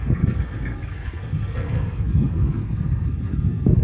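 Uneven, gusting low rumble of wind buffeting the microphone on an open quay, over a faint steady hum.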